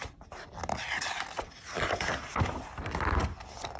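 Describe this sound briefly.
A picture book's paper page being turned by hand: rustling and sliding paper.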